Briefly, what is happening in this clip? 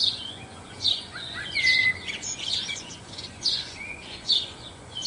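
Small garden birds chirping.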